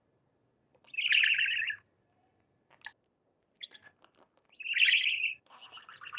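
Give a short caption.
Budgerigar chattering in short, raspy, rapidly pulsed bursts of warbling, with pauses between them.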